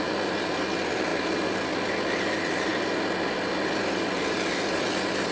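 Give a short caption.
Pressure washer running steadily while its foam lance sprays snow foam.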